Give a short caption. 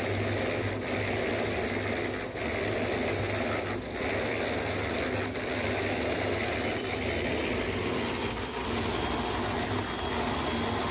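Construction-site machinery running steadily, with a low motor hum.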